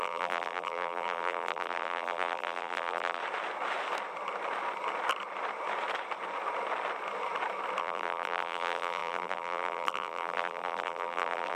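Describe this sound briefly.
Steady rush of wind and road noise on the microphone of a camera riding along on a moving road bike, with a few brief clicks or rattles.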